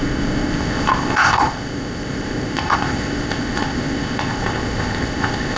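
Light clicks and taps of small screws being handled and set into a ceiling-fan blade and its blade holder, then a screwdriver starting to turn them. The loudest clicks come in a quick cluster about a second in, with scattered fainter ticks after.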